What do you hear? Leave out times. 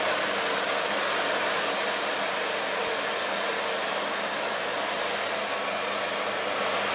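New Holland LS170 skid-steer loader's diesel engine running steadily while the raised bucket tips out a load of dirt.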